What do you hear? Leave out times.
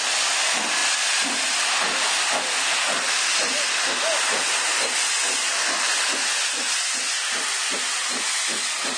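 Steam locomotive No. 461, a 2-6-0, pulling away: a loud steady hiss of steam from the cylinders.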